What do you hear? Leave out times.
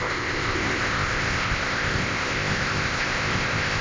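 Steady rush of running water at a pond's edge.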